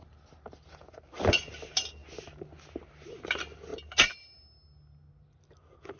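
A bundle of metal tent poles clanking as it is handled and laid down: several separate knocks and clinks, the loudest about four seconds in with a short metallic ring.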